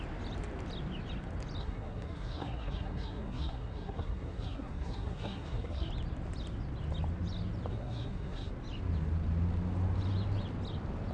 Bulevardul Corneliul Coposu, street